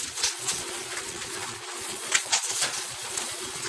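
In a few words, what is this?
fishing boat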